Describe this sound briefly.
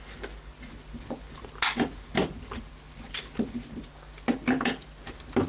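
Irregular clicks and taps of a small screwdriver and hands working on the plastic case of a cordless-drill battery pack, undoing its screws to open it.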